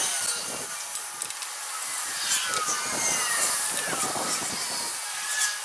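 Hand tools and metal parts being handled at a truck's front wheel hub: irregular scraping and rubbing.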